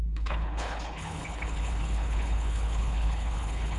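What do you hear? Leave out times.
A cinema film projector starting up over a low steady hum.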